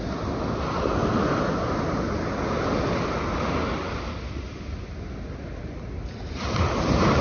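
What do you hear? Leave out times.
North Sea waves breaking on the shore.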